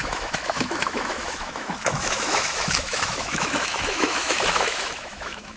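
Water splashing and churning as a hooked pike thrashes at the surface beside the boat, a busy crackling splash for about five seconds that dies away near the end.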